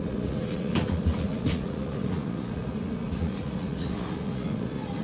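A boat's engine droning steadily on board, with a few light clicks and knocks.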